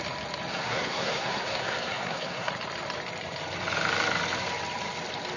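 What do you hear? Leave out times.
Industrial sewing machine with a tape binder attachment running, stitching black binding tape onto the edge of a fabric piece, its speed rising and falling in stretches.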